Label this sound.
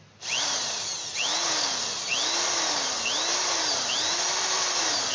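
electric drill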